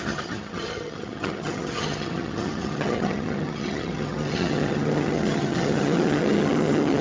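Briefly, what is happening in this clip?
1975 R46 New York City subway train running into the station. Its wheels click over rail joints as it comes closer, building to a loud, steady rumble as the cars pass close by.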